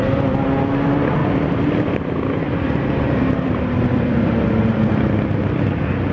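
Motorcycle engines on a slow group ride, led by the camera bike's own engine (a Yamaha XJ) running steadily at low road speed. Its note eases down a little about three and a half seconds in.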